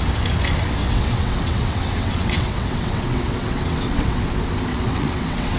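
Steady low outdoor rumble and hiss, with a single sharp click near the end.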